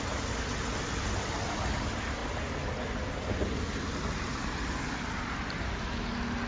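Steady rushing noise of an outdoor fountain's splashing water, mixed with road traffic.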